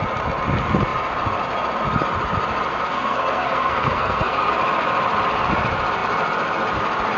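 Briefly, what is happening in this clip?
G-scale model trains running past on garden track: a steady running hum with a few short clicks.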